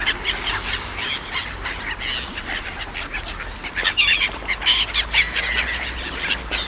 Most Groszowy w Opolu, Opole, Polska - (44) Ducks quacking near the Groszowy Bridge
Ducks quacking near the Groszowy Bridge.
binaural recording with Soundman OKM + Zoom H2n
sound posted by Katarzyna Trzeciak
województwo opolskie, Polska, 13 November 2016